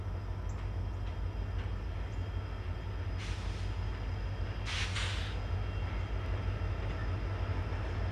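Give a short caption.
Canadian Pacific freight train's diesel locomotives approaching, a steady low engine rumble growing gradually louder.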